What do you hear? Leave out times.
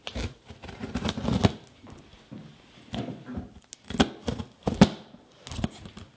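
Large knife cutting through clear plastic wrap and tape on a cardboard box: irregular crackling and tearing of the plastic film, broken by sharp snaps.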